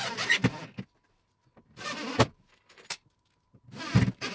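Power drill driving wood screws through a metal wall bracket into a chipboard wall, run in three short bursts.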